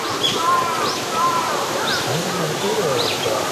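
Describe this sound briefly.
Woodland birds calling: scattered short high chirps and repeated arching whistled notes over a steady outdoor hiss.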